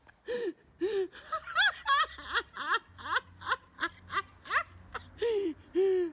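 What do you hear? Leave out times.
A woman's excited laughter.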